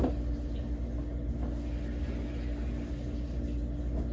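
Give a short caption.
Washing machine running with a steady low hum.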